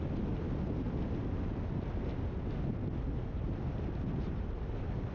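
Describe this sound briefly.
Steady wind and road noise from a moving car, heaviest in the low end.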